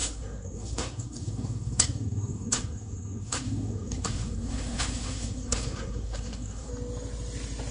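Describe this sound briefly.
Dry grass and brush rustling as they are pulled from a pile.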